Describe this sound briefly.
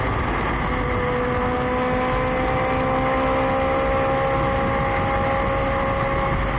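Motorcycle engine running at highway speed under heavy wind rush on the microphone, its pitch drifting slowly up and down with the throttle.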